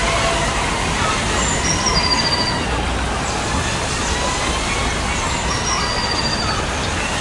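Small indoor drone's propellers whirring: a steady hiss with a faint whine that wavers slightly in pitch as the throttle changes.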